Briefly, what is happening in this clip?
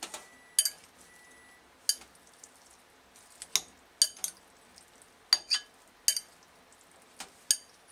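A spoon and fingers clinking and tapping against a glass mixing bowl and a ceramic dish while chicken and cucumber are tossed: about twenty light, irregular clinks, some ringing briefly.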